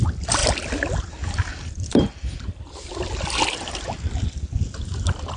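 Canoe paddles dipping and splashing in the water in irregular strokes, with one sharp knock about two seconds in.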